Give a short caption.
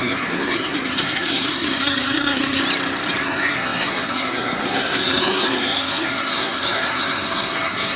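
Outdoor ambience of many birds chirping over a steady low background noise.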